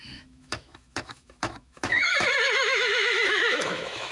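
A few sharp plastic clicks as toy stable pieces are handled, then, a little over one and a half seconds in, a loud horse whinny with a fast wavering pitch that lasts about two seconds and trails off.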